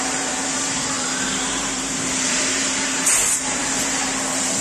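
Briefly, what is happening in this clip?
Running noise of a DECKEL MAHO DMG 50Evo machining center.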